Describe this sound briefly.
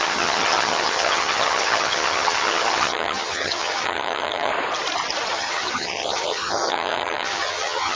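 Shallow river water running steadily over stones close by: a constant rushing hiss.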